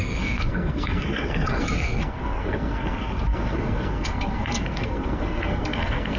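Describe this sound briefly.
Riding noise of a mountain bike on a dirt forest singletrack: a steady rumble from the tyres, with scattered clicks and rattles from the bike.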